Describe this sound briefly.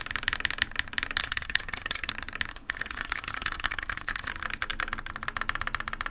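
Fast typing on mechanical keyboards: a dense, steady stream of keystrokes on a red TGR Alice with brass plate, lubed Gateron Black Ink switches and GMK keycaps.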